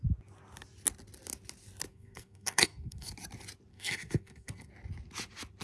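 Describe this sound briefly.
Handling and opening the cardboard and paper packaging of an Apple MagSafe charger: irregular scraping, rustling and crinkling with scattered clicks and taps.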